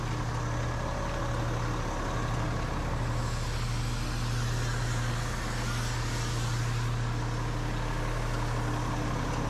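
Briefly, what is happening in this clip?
Roll-off garbage truck's diesel engine running steadily, heard inside the cab.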